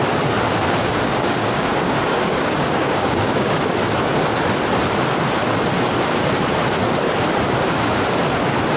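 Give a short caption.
Steady rush of flowing water from a mountain stream and waterfall, an even hiss that does not change.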